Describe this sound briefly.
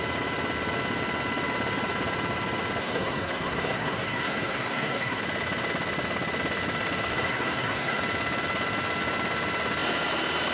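Helicopter in flight: a steady, dense rotor and engine noise with several high, steady whining tones on top.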